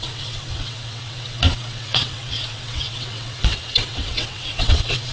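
About half a dozen scattered clicks from a computer mouse and keyboard, over a low steady hum.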